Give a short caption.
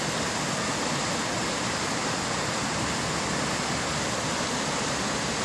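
Loud, steady rushing of whitewater rapids on a river in flood, running high after rain and snowmelt.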